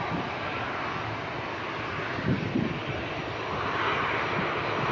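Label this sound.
aircraft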